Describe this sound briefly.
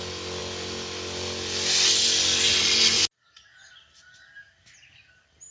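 Knapsack tank sprayer spraying liquid fertilizer onto seedlings: a steady motor hum with the hiss of spray from the nozzle.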